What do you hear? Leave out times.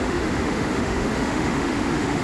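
Steady roar of a large waterfall and rapids on the Una river, white water pouring into a churning plunge pool.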